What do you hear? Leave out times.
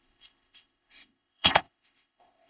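A brief loud rattle.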